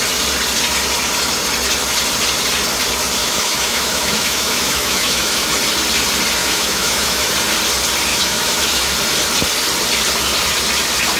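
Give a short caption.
Water from a bathtub spout running steadily into the tub, an even rush.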